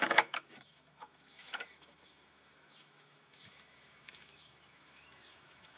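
Steel barrel bolt on a wooden gate being slid open: a loud metallic rattle lasting about half a second, then two shorter knocks within the next second and a half, followed by faint outdoor background.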